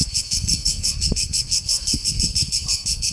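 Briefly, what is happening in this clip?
Cicadas singing: a continuous high-pitched buzz made of rapid, even pulses that does not let up. Irregular low rumbling runs underneath.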